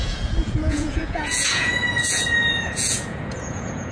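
Large hand shears snipping through a sheep's fleece: three crisp cuts about two-thirds of a second apart.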